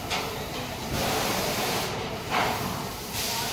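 Factory floor noise: a steady hiss of machinery and air, broken by several short rushes of noise, the loudest a little under two and a half seconds in.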